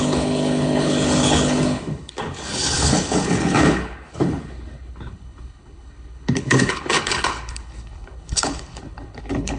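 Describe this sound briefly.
Clicks and knocks as a coffee capsule is loaded and the machine is closed.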